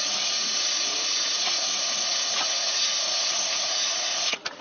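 Corded electric drill spinning an abrasive wheel against a rusty steel truck frame rail, a steady grinding that stops about four seconds in. The wheel is sanding off rust to uncover the stamped VIN.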